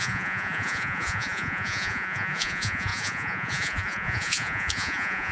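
Light rustling and scratching of shrub branches and footsteps on dry dirt as someone pushes through brush, with irregular small ticks, over a steady high hissing drone.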